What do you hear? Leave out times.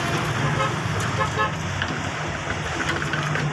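Busy two-wheeler road traffic: motor scooter and motorcycle engines running under steady road and wind noise.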